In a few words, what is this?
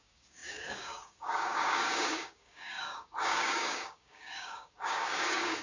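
blowing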